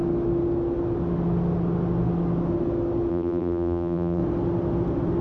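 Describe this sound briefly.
A large motor-driven machine runs steadily with a loud rushing noise and a constant two-note hum.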